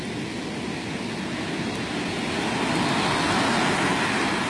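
Ocean surf washing up over a sandy beach: a steady rush that swells about three seconds in and eases slightly near the end.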